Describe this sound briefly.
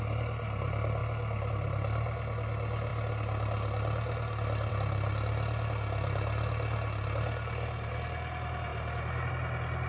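Mahindra Arjun Novo 605 DI-i tractor's diesel engine running steadily as it pulls a seed drill through ploughed soil.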